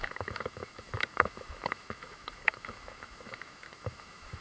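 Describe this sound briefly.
Rain dripping and pattering on leaves and on the camera: a dense, irregular scatter of sharp ticks over a soft steady hiss, with rubbing and knocks of handling as the camera is carried through wet undergrowth.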